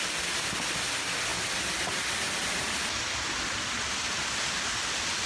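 Steady, even rush of falling water with no breaks, and a couple of faint ticks.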